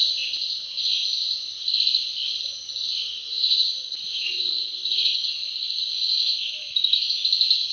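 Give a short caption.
Insect chorus, crickets-like: a dense, steady high trilling.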